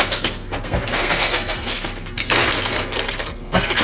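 Rustling and clicking of items being handled and packed into a suitcase, with a steady run of small knocks and a louder rustling stretch in the middle.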